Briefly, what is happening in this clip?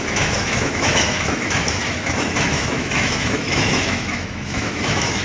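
Factory machinery running: a light-wave sterilization tunnel with its wire-mesh conveyor belt and cooling fans. It makes a steady mechanical noise with an even, rhythmic clatter.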